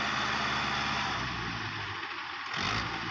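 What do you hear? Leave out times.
Farm tractor's diesel engine running steadily as it drags a rear blade through loose sand.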